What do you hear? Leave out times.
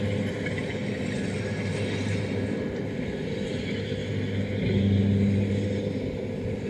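Rice combine harvesters' engines running steadily with a low hum.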